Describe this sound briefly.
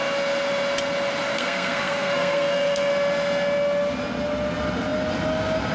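Rolls-Royce Derwent Mk 8 turbojet spooling up during a start.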